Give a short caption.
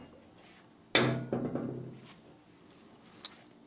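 Screwdriver turning a rusty screw in a brass candle-holder base.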